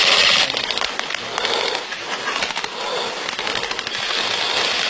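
Gunfire in a night firefight. A burst of noise opens it, then sharp crackling shots follow, a quick cluster about a second in and scattered single cracks after, over a steady hiss.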